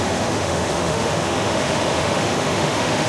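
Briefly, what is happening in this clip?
Light propeller aircraft's piston engine and propeller running steadily, heard from inside the cockpit.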